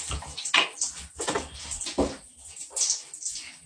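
Shower water running, a faint steady hiss, under irregular rustling and handling noises and a few brief murmurs.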